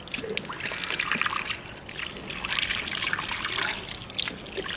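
Water splashing and trickling at a wash-basin tap as a man washes his face with cupped handfuls of water. It comes in two spells of splashing with a short lull about one and a half seconds in.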